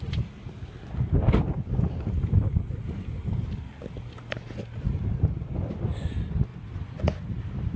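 Uneven low rumbling noise on the microphone, rising and falling irregularly, with a few faint clicks.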